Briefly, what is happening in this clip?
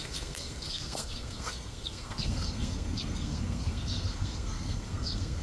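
Summer garden ambience: small birds chirping and insects buzzing.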